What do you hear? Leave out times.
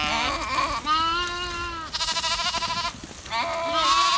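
Sheep in a moving flock bleating, about four long calls one after another, some overlapping.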